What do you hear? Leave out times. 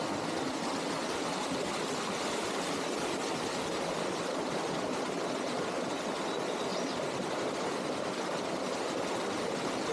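Small waterfall spilling over a rock ledge into a shallow pool: a steady, even rush of falling and splashing water.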